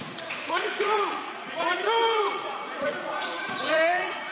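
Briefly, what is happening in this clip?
Basketball game in a gymnasium with a large hall's echo: a basketball bouncing and sneakers squeaking on the hardwood floor.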